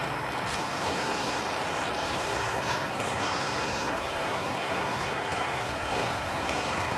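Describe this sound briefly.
Handheld gas torch running steadily.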